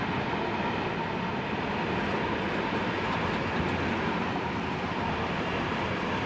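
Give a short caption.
Passenger coaches of a long train, including sleeping cars, rolling steadily past: a continuous rumble and clatter of wheels on the rails, with a faint squeal from the wheels.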